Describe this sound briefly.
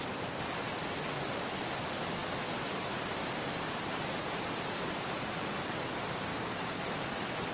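Steady background hiss with a continuous high-pitched whine that holds one pitch throughout.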